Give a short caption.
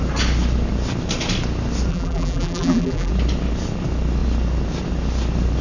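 Mechanical pencil lead scratching on paper in short, irregular sketching strokes, over a steady low hum.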